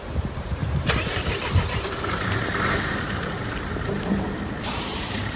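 A car engine running close by in street traffic over a steady low rumble, with one sharp click about half a second in.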